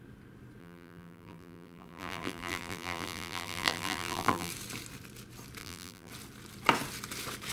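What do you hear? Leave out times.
A small cardboard box being opened with a craft knife: scattered scrapes and clicks.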